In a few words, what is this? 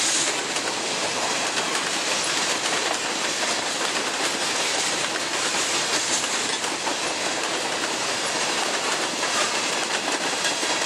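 freight train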